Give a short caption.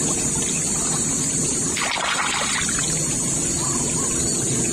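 Shallow rocky stream running steadily.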